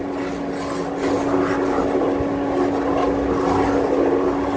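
Stainless steel ladle stirring hot milk and semolina in a steel pot, in irregular strokes, over a steady low hum.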